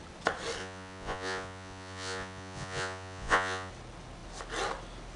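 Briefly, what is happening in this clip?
Chef's knife chopping plum tomatoes on a cutting board.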